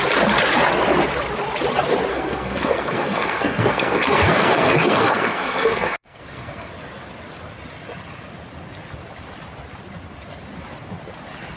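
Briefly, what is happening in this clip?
Seawater washing in and out among rocks at the waterline, trickling and splashing.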